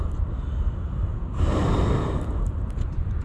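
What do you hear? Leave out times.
Someone blowing hard on the embers of a dying campfire to revive it: two long blows.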